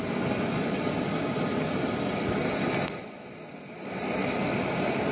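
MSR Pocket Rocket canister stove burning at full flame with a loud, steady hiss, under a stainless pot of water at a rolling boil. About three seconds in there is a click, and the sound drops for about a second before returning.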